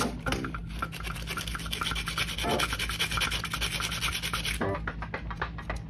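Sandpaper scrubbing back and forth on a small polystyrene model-kit part: rapid scratchy strokes that thin out about four and a half seconds in.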